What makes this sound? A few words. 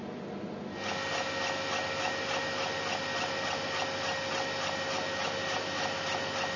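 milling machine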